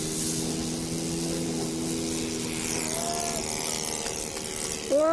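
Model airplane engine, a Magnum .30 four-stroke glow engine in an Eaglet 50, running steadily at high revs and fading as the plane climbs away, with a high swishing that sweeps downward in pitch as it passes overhead. About four and a half seconds in, a loud drawn-out call rises and then falls in pitch.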